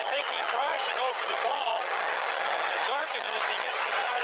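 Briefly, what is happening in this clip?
Baseball stadium crowd din from an old TV broadcast: many voices shouting over one another in a dense, steady roar.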